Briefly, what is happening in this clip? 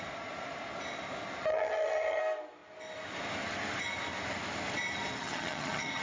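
Amtrak passenger train arriving and rolling past, with steady wheel and engine noise.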